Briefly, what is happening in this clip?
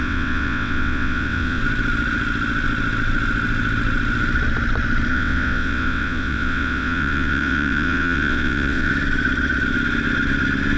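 Honda CBR1000RR's inline-four engine running under way.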